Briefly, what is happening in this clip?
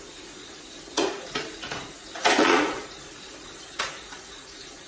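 Kitchen tap running steadily into a sink while dishes are washed by hand.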